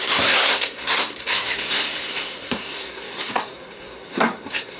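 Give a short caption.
Polystyrene foam shipping box being opened by hand.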